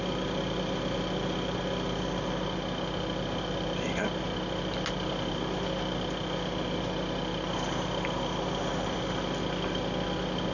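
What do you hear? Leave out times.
Steady mechanical hum, like a fan running, with a few short sharp clicks and taps of small tools or kit parts set down on the workbench.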